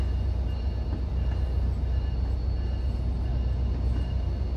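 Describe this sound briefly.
NJ Transit double-deck passenger coaches rolling past.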